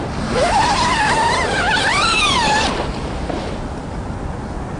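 Door zipper of a Backcountry Xanadu 2P backpacking tent being pulled shut from inside: a zipping sound lasting about two and a half seconds, its pitch rising and falling as the slider runs around the curved door. Steady low background noise continues after it stops.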